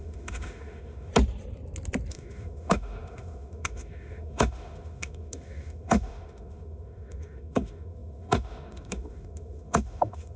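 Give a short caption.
Kobalt 14-inch camp axe with a hickory handle chopping into a dry, barkless log.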